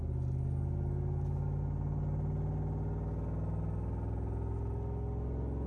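Ford F-150's 5.4-litre Triton V8 running smoothly on the road, heard from inside the cab together with road rumble. Its hum rises slowly in pitch as the truck gently gathers speed.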